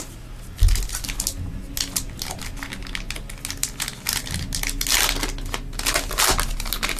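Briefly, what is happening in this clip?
Plastic trading-card pack wrapper being handled, torn open and crinkled as the cards are slid out.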